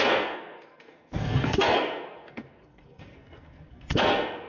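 Three handgun shots fired at an indoor range, about a second and a half and then two and a half seconds apart. Each is a sharp crack followed by a short echoing ring-out.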